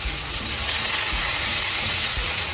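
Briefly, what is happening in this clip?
Beef steaks searing in oil in a frying pan.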